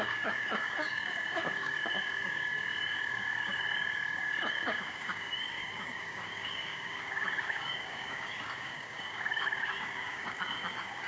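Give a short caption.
Chorus of frogs calling at night: a steady, high, ringing chorus with rapid croaking notes coming and going over it.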